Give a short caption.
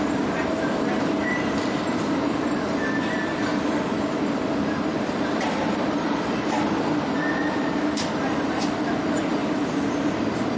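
Walt Disney World electric monorail train pulling into an indoor station: a steady hum and rumble that grows gradually louder, with a few faint clicks and snatches of background voices.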